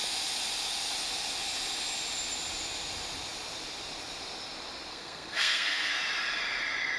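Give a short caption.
Nishitetsu 8000 series electric train standing at the platform, with a steady hiss that slowly fades.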